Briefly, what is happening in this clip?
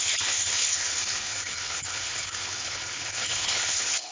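Zucchini fritters sizzling in hot oil in a frying pan while they are turned over with a fork, with light clicks of the fork against the pan.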